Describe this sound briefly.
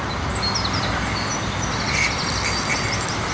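Ducks quacking several times in short, separate calls.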